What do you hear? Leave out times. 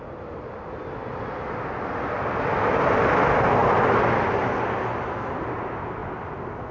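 A vehicle driving past at road speed.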